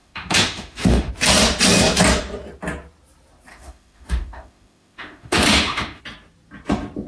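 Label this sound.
breaker panel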